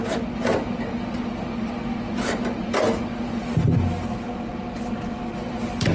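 Light knocks and clatter of sheet metal and hand tools being handled, with a duller thump about three and a half seconds in, over a steady low hum.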